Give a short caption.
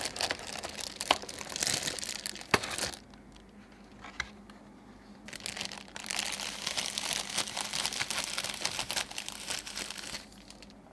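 Clear plastic bag crinkling as a keyboard is handled and slid out of it: two long stretches of crinkling with a few sharp crackles.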